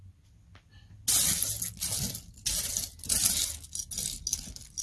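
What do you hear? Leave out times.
A plastic bag of Lego bricks is torn open and crinkled in several bursts, and loose plastic pieces clatter and click as they are poured out and sorted by hand.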